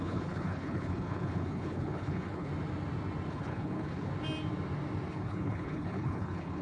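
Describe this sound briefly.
Diesel engine of a Vögele Super 1800-2 tracked asphalt paver running steadily, heard up close.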